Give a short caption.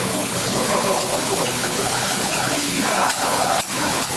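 Noodles sizzling as they fry on a flat steel griddle, with metal spatulas scraping and clinking against the plate as they toss them.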